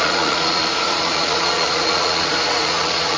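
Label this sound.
vacuum cleaner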